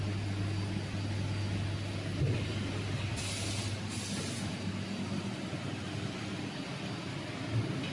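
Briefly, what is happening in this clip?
Automatic L-bar sealing and shrink-wrapping machine with its shrink tunnel running: a steady fan and motor hum.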